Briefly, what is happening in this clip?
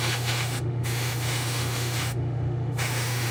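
Gravity-feed airbrush spraying black paint in a steady hiss over a low hum.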